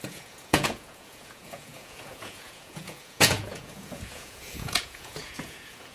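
A plastic water bottle flipped onto a wooden floor, landing with sharp knocks and falling over. There are three main knocks, about half a second in, about three seconds in (the loudest) and about four and a half seconds in, with softer taps between.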